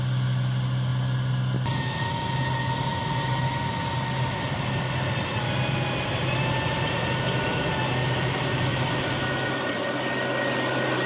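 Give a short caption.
Case IH 2022 cotton picker working through a cotton field, its engine a steady low drone.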